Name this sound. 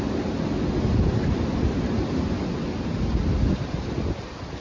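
wind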